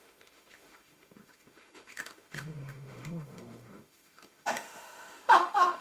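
A cat growls low and steadily for over a second while the two cats share one food bowl. Near the end come louder, higher-pitched cries.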